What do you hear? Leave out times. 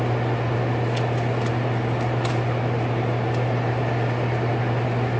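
A pot of broth at a rolling boil, under a steady low hum and hiss, with a few faint soft ticks and splashes as homemade egg noodles are dropped in by hand.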